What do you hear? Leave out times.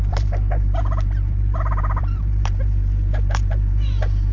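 Spurfowl feeding: many sharp ticks and taps of beaks pecking seed at a plastic feeder.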